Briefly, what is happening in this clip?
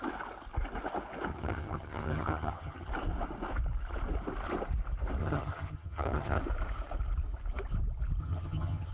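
Shallow muddy water splashing and sloshing continuously as it is churned by a person wading and working a tool through a narrow ditch, driving fish toward a woven bamboo basket trap.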